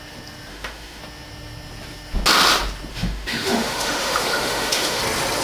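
Water running in a bathroom: a sudden loud rush about two and a half seconds in, then a steady hiss of flowing water.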